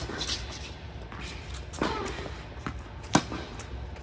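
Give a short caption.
Tennis rally on an indoor court.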